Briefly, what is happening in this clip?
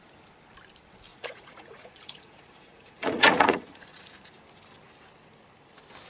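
Water trickling and sloshing as a crab trap is set into the shallows beside nipa palm fronds from a small boat.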